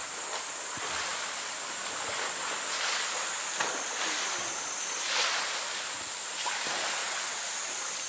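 Water splashing and sloshing as a polar bear wrestles a floating blue plastic drum in a pool, with a few louder splashes, over a steady high hiss.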